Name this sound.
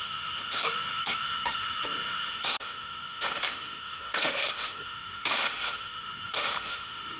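knocking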